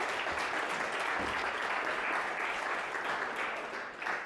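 Audience applauding: many people clapping at once, dying away near the end.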